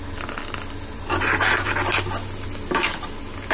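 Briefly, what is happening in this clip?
A white ladle stirring and scraping through a thick milky dal mixture in a cooking pot, in irregular strokes with sharp clicks where it knocks against the pot.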